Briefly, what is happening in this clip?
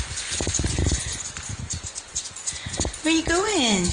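Mostly quiet, with faint soft knocks.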